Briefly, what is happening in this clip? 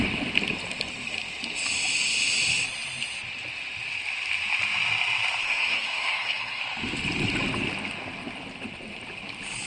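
Scuba diver breathing through a regulator underwater.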